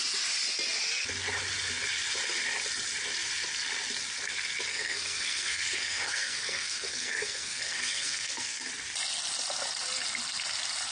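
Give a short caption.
Potato chunks sizzling in hot oil in a kadai, with a metal spatula scraping the pan as they are stirred.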